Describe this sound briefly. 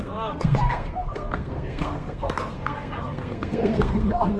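Pickleball paddles striking the plastic ball, many short sharp pops, some from this rally and others from neighbouring courts, over steady background chatter of voices.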